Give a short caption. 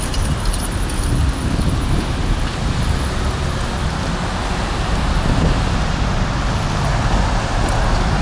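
City street traffic at an intersection: cars passing and idling in a steady, continuous wash of noise with a heavy low rumble.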